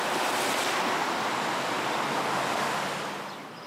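Road traffic rushing past, tyre and engine noise with one vehicle going by close about half a second in. The noise drops away near the end.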